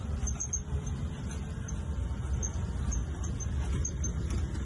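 Safari vehicle's engine running as the vehicle drives, a steady low rumble heard from inside the cab.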